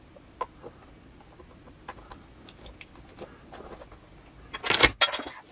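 Small clicks and rubbing as a rubber RC crawler tyre is worked onto a plastic beadlock wheel by hand, then a louder, brief clatter of handling noise about four and a half seconds in.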